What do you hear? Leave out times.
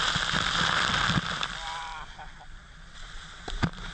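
Water rushing and spraying under a cable-towed wakeskate.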